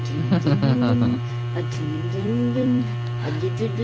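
Steady electrical mains hum, with a voice making wordless sounds over it: a few drawn-out notes, then a quick run of short repeated syllables near the end.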